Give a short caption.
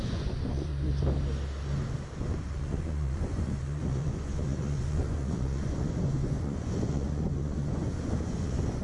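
Wind buffeting the microphone aboard a moving ferry, over the rush of the sea and a steady low engine drone.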